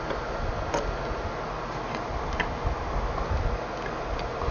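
A few faint, scattered clicks and taps of trading cards being handled on a table, over a steady low room hum.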